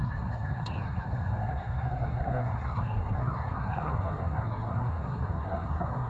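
Emergency vehicle siren: a long, slowly falling wail, which switches about two and a half seconds in to a fast up-and-down yelp. A low steady rumble runs underneath.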